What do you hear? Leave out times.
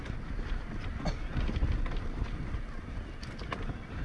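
Wind buffeting a helmet-mounted action camera's microphone while riding an electric mountain bike along a trail, with a constant rumble that swells and fades and many short clicks and rattles from the bike over rough ground.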